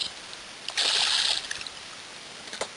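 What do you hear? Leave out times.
A hooked tararira (wolf fish) splashing at the water's surface beside the boat.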